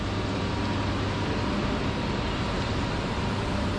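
Steady loud noise and low hum from electric locomotives standing at the platform with their cooling blowers running, with faint steady whines above the hum.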